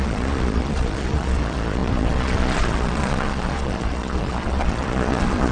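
Volcanic eruption sound: a steady deep rumble with a rushing hiss over it.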